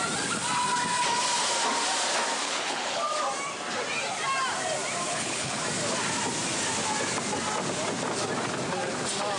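Vekoma mine-train roller coaster train running along its track: a continuous rattle and rush of noise, with riders' voices over it and a thin steady tone for about two seconds near the start.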